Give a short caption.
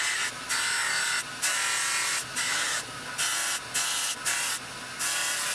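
Cloth buffing wheel spinning on a polishing machine, hissing as the metal lighter case is pressed against it and lifted off again and again, so the hiss comes and goes in short stretches with brief gaps.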